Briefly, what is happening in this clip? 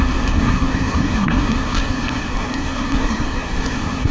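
Water lapping and sloshing against the side of a kayak, with a low wind rumble on a chest-mounted camera's microphone.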